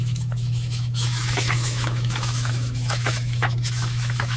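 Paper pages of a handmade junk journal being handled and turned: faint rustles and soft taps, over a steady low hum.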